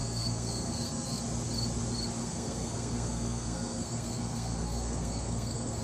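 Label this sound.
cricket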